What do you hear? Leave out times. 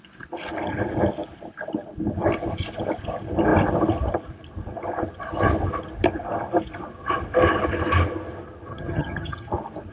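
Sea kayak paddle strokes.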